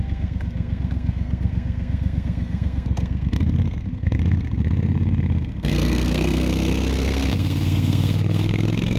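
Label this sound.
motorcycle engine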